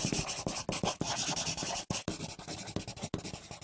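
A marker scratching across a whiteboard in quick drawing strokes, with several short sharp strokes and taps along the way. It fades toward the end.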